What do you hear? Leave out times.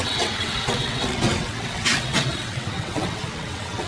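Wood-plastic composite ceiling panels knocking and clicking as they are pushed up into place against a metal frame, over a steady low rumble.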